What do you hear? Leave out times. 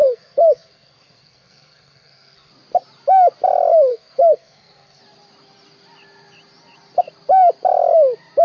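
Spotted dove cooing.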